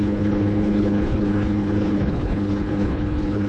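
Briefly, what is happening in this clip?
Open dune buggy's engine running at a steady speed over a sandy trail, with wind and tyre noise.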